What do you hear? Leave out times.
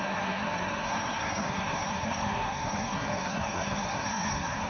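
Boeing 929 Jetfoil's gas-turbine engines and waterjets running, a steady high whine over a rushing noise of engine and water.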